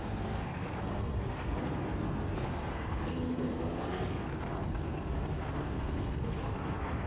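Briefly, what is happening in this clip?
Fantic XE 300 two-stroke enduro motorcycle engine being ridden hard off-road.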